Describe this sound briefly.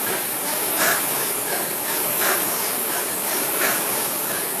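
Concept2 indoor rowing machine's air flywheel whirring steadily as it is rowed hard.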